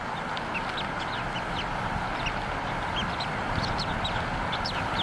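Newly hatched bald eagle chick peeping: many short, high peeps, irregularly repeated over a steady hiss.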